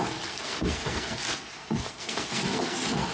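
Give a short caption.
Plastic wrapping crinkling and rustling as it is handled and pulled off a dressmaker's dummy, with several knocks as the dummy is moved.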